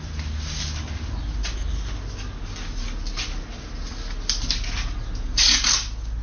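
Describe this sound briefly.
Masking tape pulled from the roll and torn off in several short, sharp rips, with paper rustling as it is taped down over the sticker on an outboard motor's cowling.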